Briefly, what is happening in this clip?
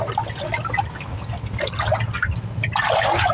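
Water splashing and dripping.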